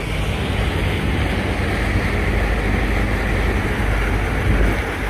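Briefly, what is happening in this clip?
A river cruise boat's engine running steadily under the rushing wash of its propeller wake, with wind buffeting the microphone.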